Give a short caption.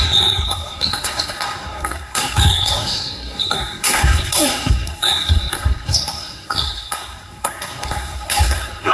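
Table tennis rallies: the plastic ball clicks rapidly back and forth off bats and table, with short high pings. Loud, drawn-out shouts break in.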